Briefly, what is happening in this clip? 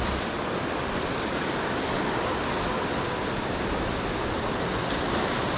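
Surf washing in over a rocky shore, a steady continuous wash, with wind buffeting the microphone.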